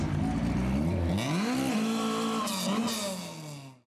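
Lada 2101 rally car's four-cylinder engine revving as it pulls away, rising in pitch about one and a half seconds in, then holding and sinking as the sound fades out near the end.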